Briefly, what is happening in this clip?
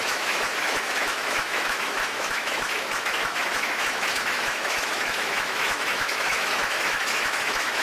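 Concert audience applauding.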